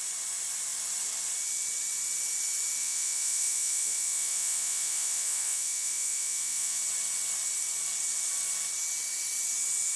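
Rotary tool spinning a soft wire brush at low speed, polishing a small pancake-motor part: a steady motor whine with the brush's even hiss, holding constant throughout.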